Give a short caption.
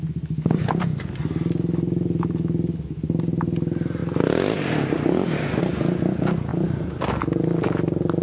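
Honda 400EX ATV's single-cylinder four-stroke engine idling steadily, with a few sharp knocks along the way.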